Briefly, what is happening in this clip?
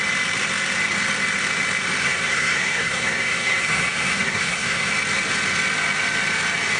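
Hyd-Mech S-23A horizontal mitering band saw running steadily with a high whine that wavers in pitch.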